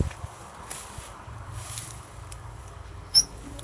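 A soft thump and faint handling clicks, then near the end a single brief, high-pitched metallic click or squeak as the lever handle of a locked metal door is tried.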